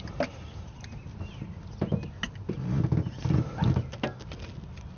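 Hands fitting a spark plug wire onto the rearmost plug of a Chevy 6.0L V8, deep among rubber hoses and wire looms: scattered sharp clicks and rubbing, with a run of louder dull knocks from about two to four seconds in.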